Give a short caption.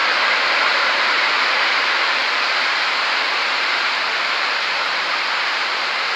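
A Boeing 777-300ER's two GE90-115B turbofan engines at takeoff thrust during the takeoff roll.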